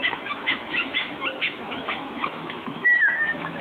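Small birds chirping faintly, with quick short calls throughout and one brief whistled note that falls in pitch about three seconds in.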